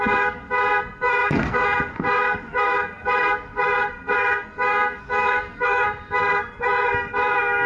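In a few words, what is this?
firework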